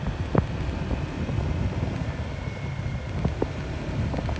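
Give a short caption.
Wind buffeting on the microphone of a moving vehicle, with engine and road noise running underneath.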